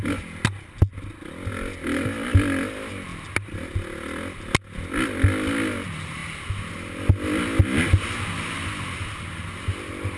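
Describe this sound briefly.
Off-road motorcycle engine revving up and falling off again and again as it is ridden along a bumpy dirt trail, with frequent sharp knocks and rattles from the jolts.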